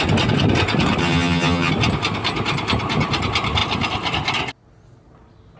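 Potato digger at work in the soil: a steady mechanical clatter, rattling about six times a second over engine noise. It cuts off suddenly about three-quarters of the way through.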